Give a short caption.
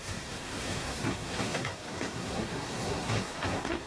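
Bedclothes rustling with a series of soft knocks as someone settles into bed.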